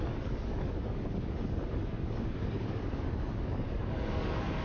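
Diesel-electric freight locomotives rumbling steadily past at speed, with wind noise on the microphone.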